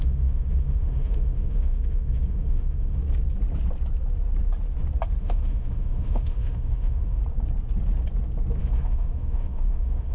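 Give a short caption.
Suzuki Jimny driving on a rough unsurfaced lane: steady low engine and road rumble with scattered light knocks and rattles.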